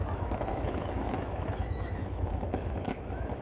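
Fireworks going off continuously, a dense stream of crackles and pops with a sharper crack about three seconds in.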